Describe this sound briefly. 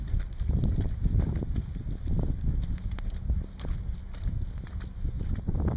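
Wind buffeting the microphone, with indistinct voices mixed in.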